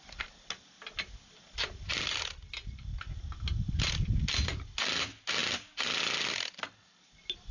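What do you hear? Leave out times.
Hand tools working on a coil spring compressor: a ratchet clicking in runs and metal parts clanking, with several louder scraping bursts, as the front coil spring is drawn in tighter.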